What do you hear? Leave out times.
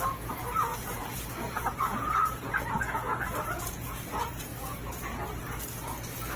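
A flock of backyard chickens clucking, short calls overlapping throughout, as the hens peck at fruit treats.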